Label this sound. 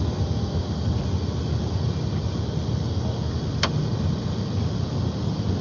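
background rumble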